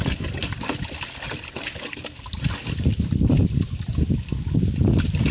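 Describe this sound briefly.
A puppy splashing and paddling its paws in shallow water in a plastic crate.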